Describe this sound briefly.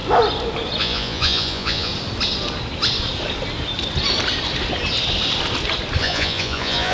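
A dog wading through shallow pond water, its legs splashing and sloshing as it steps.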